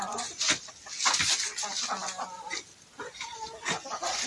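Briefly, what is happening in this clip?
Hens clucking quietly, with scattered scrapes and knocks from a hand tool digging into the composted litter of the coop floor.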